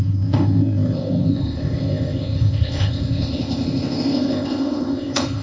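Wire cutter clicking twice as it works at a microwave magnetron's filament terminal lead, about half a second in and again near the end, over a steady low rumbling hum that fades near the end.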